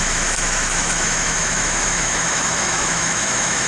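Steady background hiss with a low hum, broken only by two faint clicks about half a second and a second in.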